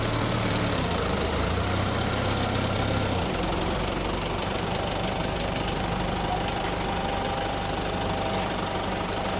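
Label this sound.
forklift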